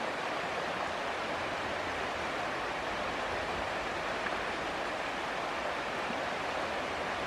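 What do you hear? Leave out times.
Shallow river running fast over rocks: a steady, even rush of water with no breaks.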